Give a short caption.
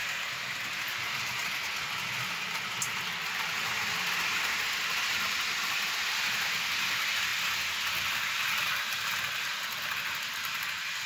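Model train running around a layout: a model Taurus electric locomotive in FLIXTRAIN livery hauling its coaches, with a steady whirring and rolling noise of the motor and wheels on the track.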